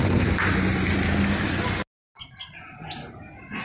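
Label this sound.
bird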